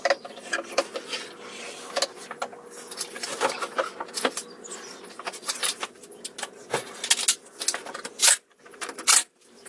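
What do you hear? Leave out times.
Workshop handling sounds: irregular sharp clicks and knocks of tools and parts.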